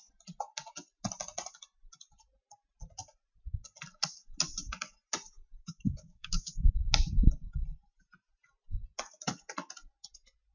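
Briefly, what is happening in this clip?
Computer keyboard typing: irregular runs of keystrokes broken by short pauses.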